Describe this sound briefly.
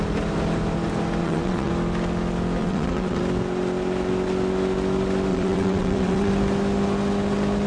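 S1 Lotus Elise's four-cylinder engine heard from inside the cabin under hard acceleration on track, its note rising slowly with the revs.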